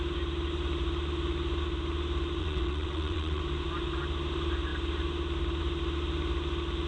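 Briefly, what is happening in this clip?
Cessna 172M's four-cylinder Lycoming engine and propeller running steadily in flight, heard from inside the cabin as an even drone with a strong steady hum.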